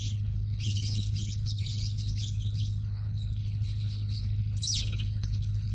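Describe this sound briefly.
Birds chirping and calling, many short chirps scattered throughout, over a steady low hum.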